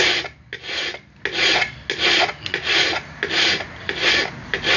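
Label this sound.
hand file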